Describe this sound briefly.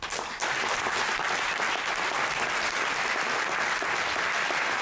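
Audience applauding.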